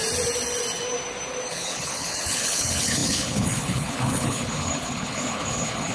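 Plastic thermoforming machine running: a steady mechanical clatter and hum, with a burst of air hiss about halfway through.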